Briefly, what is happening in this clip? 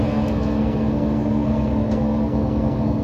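Heuliez GX127 city bus's diesel engine running with road and tyre noise while the bus cruises at steady speed: a constant engine drone with a few faint clicks.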